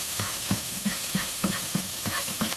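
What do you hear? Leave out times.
Sliced onion, minced garlic and scallion sizzling in hot oil in a frying pan, stirred with chopsticks that tap and scrape against the pan over and over.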